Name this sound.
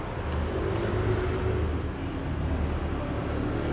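vehicle engine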